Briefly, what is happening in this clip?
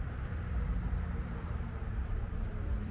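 Steady low rumble with an even hiss over it, typical of distant road traffic heard outdoors.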